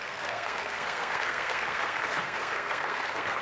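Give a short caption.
Audience applauding: scattered first claps.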